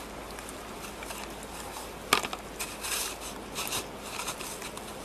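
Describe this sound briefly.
A small snow shovel digging and scraping in deep snow, with irregular crunches, some strokes much louder than others, to free a bicycle stuck in it.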